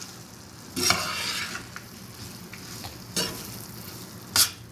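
A spatula stirring and scraping mash (urad) dal in a stainless steel pan over a steady hiss from the hot pan. There is a longer scraping stroke about a second in, and two sharp knocks of the spatula against the pan near the end.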